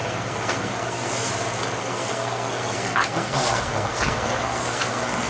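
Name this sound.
rustling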